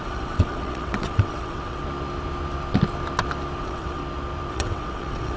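A few scattered keystrokes on a computer keyboard, irregularly spaced single clicks, over a faint steady electrical hum.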